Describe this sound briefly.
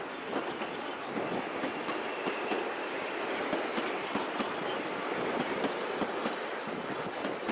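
Ex-South Australian Railways broad-gauge steam train, double-headed behind 621, passing close by, its carriage wheels rumbling and clattering on the rails.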